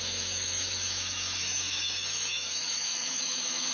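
Angle grinder running in a mounted cut-off stand, its disc cutting into a strip of wood.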